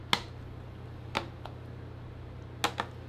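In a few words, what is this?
spatula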